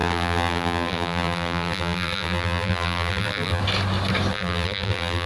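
Stationary car with its engine idling, a steady low hum, with a run of light clicks and taps over it through the middle.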